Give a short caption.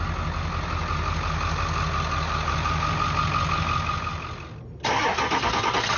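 Ford 7.3L Powerstroke V8 turbo-diesel idling steadily.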